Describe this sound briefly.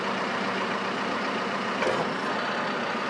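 John Deere 310SL backhoe loader's diesel engine running with the hydraulics working as both rear stabilizers are lowered.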